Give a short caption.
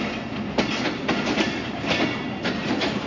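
Moving passenger train heard from aboard a coach.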